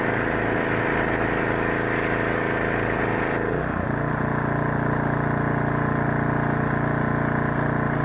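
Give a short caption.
Garden hose nozzle spraying water onto a tractor: a steady hiss of spray over a low, steady hum, both shifting abruptly several times as the flow or aim changes.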